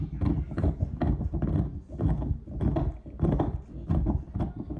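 Pit bull gnawing on a deer antler: a steady run of hard crunching, grinding bites, about two or three a second.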